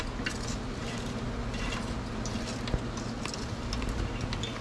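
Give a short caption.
Metal tongs clinking and scraping against a stainless steel tray and its wire rack as a deep-fried fish is handled, in several short bursts of clatter, over a steady low hum.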